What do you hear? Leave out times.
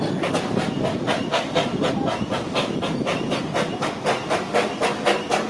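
Narrow-gauge train heard from inside a carriage.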